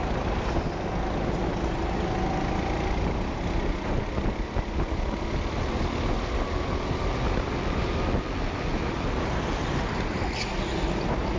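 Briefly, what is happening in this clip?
Onboard sound of a go-kart lapping an indoor track: a steady heavy rumble of vibration and wind on the camera, with a faint motor whine rising and falling as the kart speeds up and slows for corners.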